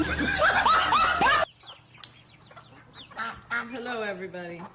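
A dog howls in rising and falling, talk-like yowls for about a second and a half. The sound then cuts sharply to quieter farmyard animal calls, among them chickens and ducks.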